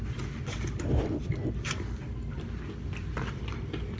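A person chewing a mouthful of pizza close to the microphone, faint, with scattered soft clicks of the mouth.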